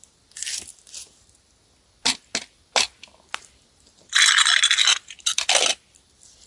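Small metal camp kettle clinking a few times as it is set down on stone, then a dense scraping clatter of about a second and a half as its metal lid is handled.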